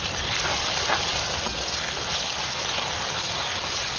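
Ginger-garlic paste and fried onions sizzling in hot oil: a steady, loud hiss that starts suddenly at the beginning and holds level.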